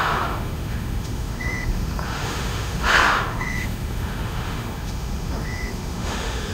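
Bedside patient monitor giving a short, high beep every two seconds, with three soft breaths between the beeps.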